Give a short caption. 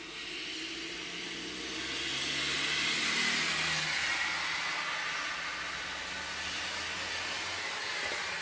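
Road traffic passing on a snowy, slushy street.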